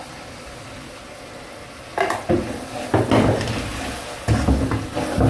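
Mutton and tomato masala sizzling steadily in a wok. From about two seconds in, a wooden spatula stirs it, scraping and knocking against the pan in quick, irregular strokes.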